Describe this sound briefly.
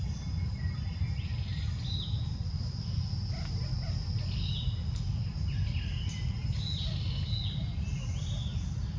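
Forest birds chirping and calling, many short notes scattered throughout, over a steady low rumble.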